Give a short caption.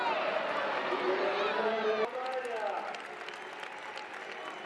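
A group of women shouting and cheering together in celebration.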